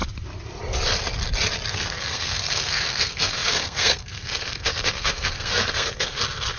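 Wet mud being scraped and packed with a bamboo stick and bare hands against a plastic sack. It makes a rough, continuous scraping with many small crackles, starting about a second in.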